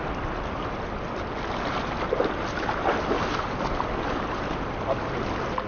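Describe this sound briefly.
River current rushing steadily around a wading angler.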